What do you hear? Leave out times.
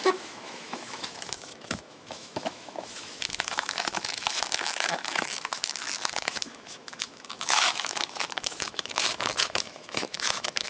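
Plastic wrapping on a box of trading-card packs being torn and crumpled as the box is unwrapped and opened: crinkling and tearing in spells.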